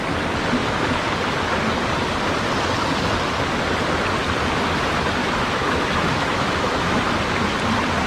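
Steady rushing of a mountain stream running over boulders and small cascades.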